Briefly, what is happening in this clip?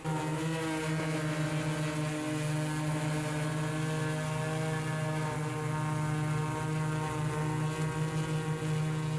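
Multirotor drone's propellers humming steadily in flight.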